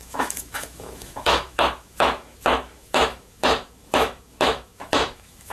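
A series of about ten sharp, evenly spaced taps, roughly two a second, with a few fainter ones just before.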